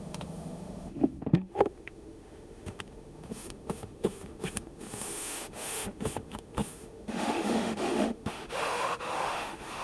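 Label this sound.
car controls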